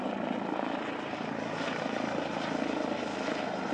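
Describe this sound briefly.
Swiss Air Force Eurocopter EC635 helicopter flying close by at low height.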